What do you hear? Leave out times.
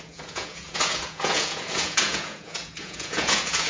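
A paper envelope being handled.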